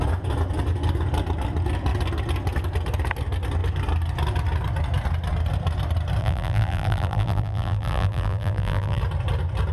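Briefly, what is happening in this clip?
Chevrolet 5.3L LS V8 with a TSP 220R cam running steadily at idle on an engine stand through open long-tube headers with no exhaust attached.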